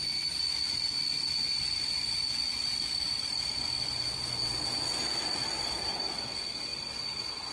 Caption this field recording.
The bridge connecting the Romanian and Bulgarian banks of the Danube is of heavy steel. The train passes across the river, tossing long shadows on the water while the sounds of its ponderous weight is ground between rails and wheels.